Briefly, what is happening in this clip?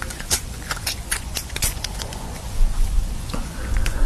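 Scattered light metallic clicks and scrapes of a thin broken pick wire being worked into the keyway of a small brass two-lever padlock, feeling for a way around the internal peg to lift the levers.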